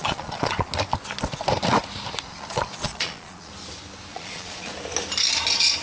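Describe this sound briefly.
Irregular metallic clicks and knocks of hand tools on fasteners under a 1973 VW Super Beetle's air-cooled engine as loose parts are tightened.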